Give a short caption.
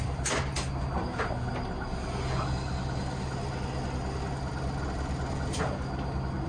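City bus engine idling steadily while the bus stands still, heard from inside the cab.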